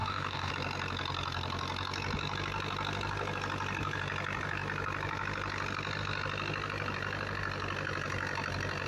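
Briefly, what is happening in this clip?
Tractor engine running steadily, with a low, even drone and a rapid clatter.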